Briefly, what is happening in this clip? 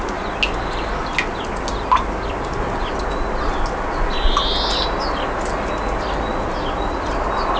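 Birds chirping outdoors, short scattered calls over a steady background hum.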